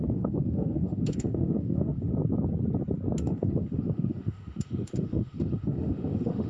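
A few light metallic clicks and clinks from a wrench on the camshaft bearing cap bolts of an open cylinder head, over a steady low rumbling background noise that is louder than the clicks.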